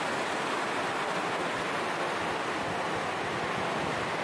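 Ocean surf breaking on a beach, heard as a steady, unbroken wash of noise.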